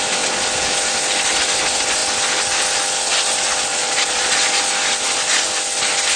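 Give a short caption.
High-pressure water jet from a pressure-washer spray gun blasting dirt off sweet potatoes in a wicker basket: a steady hiss of spray spattering on the tubers, with a steady hum beneath it.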